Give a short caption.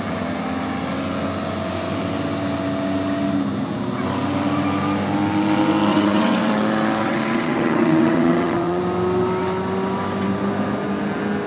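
Engines of several skid-plate race cars running hard around an asphalt track, their pitches rising and falling as the cars accelerate and back off.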